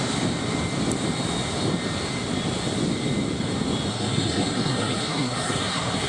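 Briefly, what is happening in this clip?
Boeing 747-400 freighter's four jet engines running as it rolls along the runway.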